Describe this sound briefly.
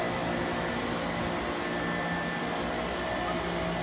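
2005 Carrier 160-ton air-cooled chiller running at 100% load, all seven compressors and all condenser fans running: a steady, even hum and rush of air with a few steady tones in it.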